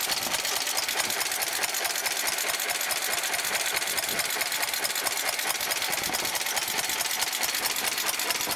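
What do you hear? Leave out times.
1924 Hobbs open-crank stationary engine running steadily with a fast, even beat, in good running order.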